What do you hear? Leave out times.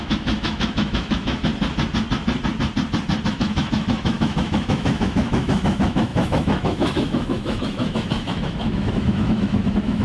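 Steam locomotive chuffing at a quick, even beat over a steady low rumble, like a steam engine working a train.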